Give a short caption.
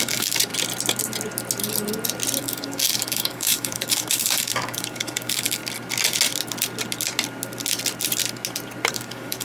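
Hands opening a toy playset's plastic packaging: clear plastic crackling and clicking, with tearing and crinkling as figurines are pulled out of the plastic insert.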